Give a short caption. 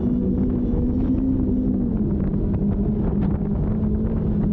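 DCB performance catamaran's engines running under way at a steady speed, with wind rushing over the microphone and water noise from the hull.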